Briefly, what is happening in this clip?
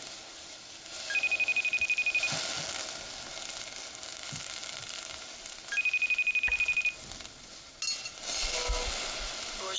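Telephone ringing.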